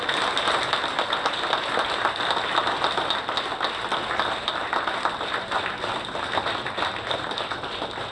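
A large audience applauding, the clapping dying away near the end.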